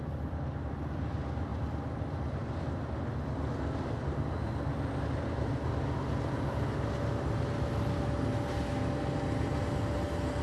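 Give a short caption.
Union Pacific diesel-electric freight locomotives running past at the head of a long train.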